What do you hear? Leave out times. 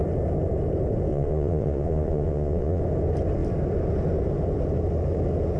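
Engine of the camera-carrying vehicle running on the move, with heavy wind and road noise on the microphone.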